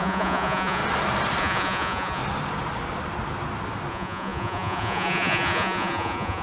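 Steady road, tyre and engine noise inside a car driving at motorway speed. The sound drops out suddenly for a moment near the end.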